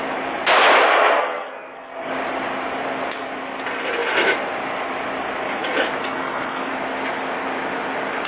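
A single handgun shot about a second in, loud and echoing off the walls of an indoor range. After it comes a steady ventilation fan hum, with a few faint metallic clicks as the gun is handled.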